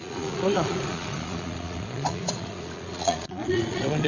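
Roadside food-cart cooking sounds: a steady hiss with a few sharp clinks of metal utensils, two close together a little past two seconds in and another just past three seconds, over background voices.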